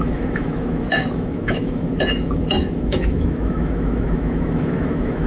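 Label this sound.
spoon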